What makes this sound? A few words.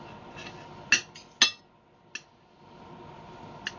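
cutlery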